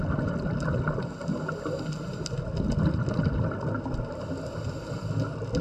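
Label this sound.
underwater bubbles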